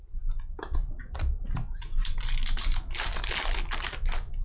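A few light clicks of trading cards being handled, then the foil wrapper of a trading-card pack crinkling and crackling in two spells as it is torn open.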